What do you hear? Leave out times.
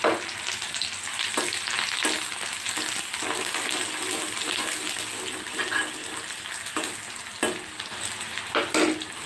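Chopped onion sizzling in hot oil in an iron kadhai, with a steel spoon stirring and knocking against the pan. The strikes come irregularly.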